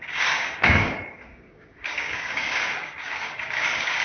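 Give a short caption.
Hand-operated chain hoist being worked.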